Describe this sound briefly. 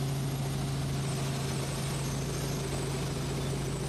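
Light helicopter in cruising flight, heard from inside the cabin: a loud, steady drone of engine and rotor with a strong constant hum.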